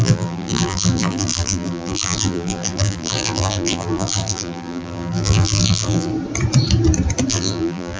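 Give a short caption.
Typing on a computer keyboard: an irregular run of keystroke clicks with brief pauses between bursts.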